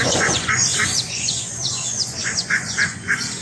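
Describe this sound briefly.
Ducklings and chicks peeping, a fast run of many short, high, falling peeps.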